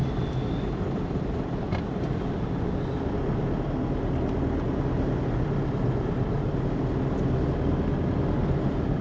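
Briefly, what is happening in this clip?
Steady low engine and road rumble heard from inside a moving car's cabin in city traffic.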